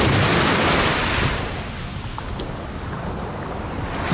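Small surf waves washing up the beach. One comes in at the start and fades over about a second and a half, and another surges in near the end.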